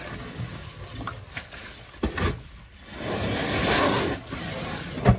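An African elephant shifting her weight and working with her trunk in wet mud: scraping and squelching, a couple of short dull knocks, and a longer rush of noise in the middle.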